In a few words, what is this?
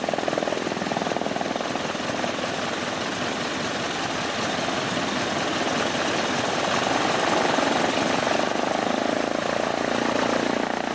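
aircraft engine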